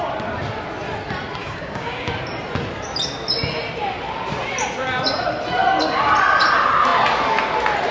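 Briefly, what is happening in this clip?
A basketball bouncing on a hardwood gym floor, with the sharp knocks of dribbling and play, amid players' and spectators' voices in an echoing gymnasium.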